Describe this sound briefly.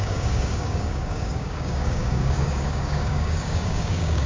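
Road traffic moving off across a railroad crossing: a flatbed truck's diesel engine running low and pulling away.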